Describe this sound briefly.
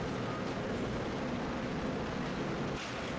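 Two-ram scrap baler running under load as its ejection ram slowly pushes a finished cardboard bale out of the chamber: a steady, loud hydraulic drone with occasional sharp cracks and creaks.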